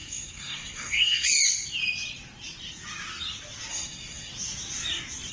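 Several small caged birds chirping and calling in short whistled notes, with one louder, harsher call about a second in.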